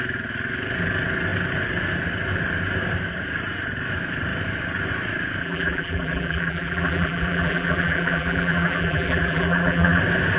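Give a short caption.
Off-road vehicle driving along a rough dirt track.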